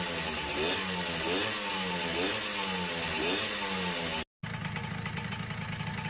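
Tomos ATX moped's two-stroke engine revved in repeated throttle blips, its pitch rising and falling about once a second. After a cut it runs steadily, then fades away near the end.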